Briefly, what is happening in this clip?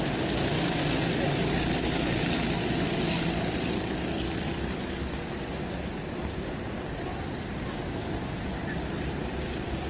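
Racing kart engine at full throttle.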